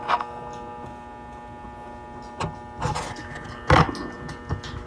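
A Hot Wheels blister card being handled, with faint plastic rustles and small clicks and one sharp plastic click about four seconds in, as the card is moved. A faint steady electrical hum sits underneath.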